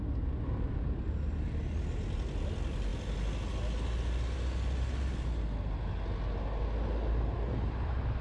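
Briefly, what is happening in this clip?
City road traffic heard from a bicycle riding among it: a steady mix of car and bus engines and tyre noise with a low rumble.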